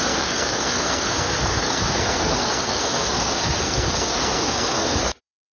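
Waterfall rushing steadily, loud and close, as water pours down a rock face. It cuts off abruptly to silence about four and a half seconds in.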